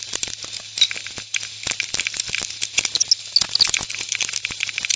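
Small rubber bands being stretched onto the plastic pegs of a band loom: a rapid, irregular run of light clicks and ticks.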